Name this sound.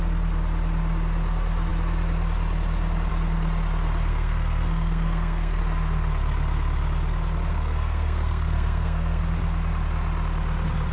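tractor engine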